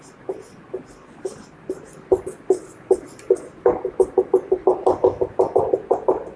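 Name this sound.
whiteboard marker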